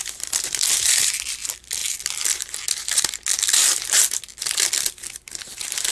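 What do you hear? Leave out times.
Foil wrappers of 2018 Topps Stadium Club baseball card packs being torn open and crinkled by hand: irregular crackling rustles that come and go, with quieter gaps between packs.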